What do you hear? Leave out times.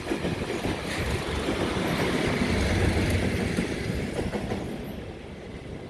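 A diesel-hauled engineering train passing: the last loaded hopper wagons clatter over the rail joints.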